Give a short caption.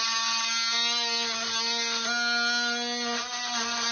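Cordless Milwaukee M12 impact driver hammering steadily on a seized screw that won't turn, its pitch dipping briefly a few times.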